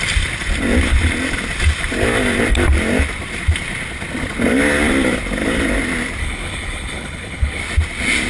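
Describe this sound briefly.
Off-road dirt bike engine revving up and down again and again as the throttle is worked along a rough trail, with frequent sharp knocks from bumps.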